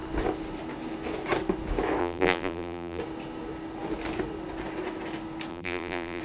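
A large latex balloon being blown up by mouth: short puffs of breath and handling noises of the rubber, loudest about one and a half seconds in, over a steady low hum.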